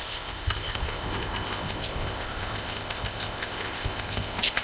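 Footfalls and rustling on a forest floor of dry twigs and needles, over a low rumble of wind or handling on the microphone.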